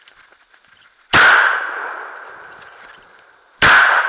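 Two gunshots from a hunting gun, about two and a half seconds apart. Each is very loud and trails off in a long echo through the pine forest.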